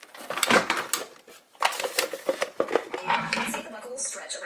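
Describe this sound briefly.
Hard plastic parts of a toy plane's cockpit piece clicking and clattering as they are handled and twisted.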